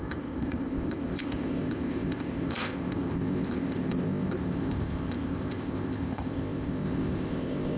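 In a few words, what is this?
car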